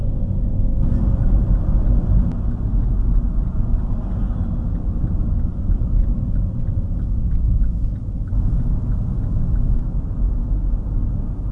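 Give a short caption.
Steady road and engine noise of a car driving.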